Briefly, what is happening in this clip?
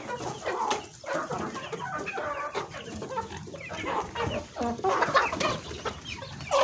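A flock of chickens, hens and roosters, clucking and calling over one another.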